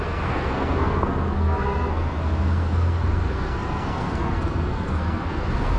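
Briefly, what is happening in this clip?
Street traffic at a city intersection.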